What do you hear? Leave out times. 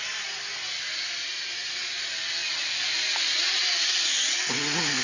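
FPV quadcopter drone in flight.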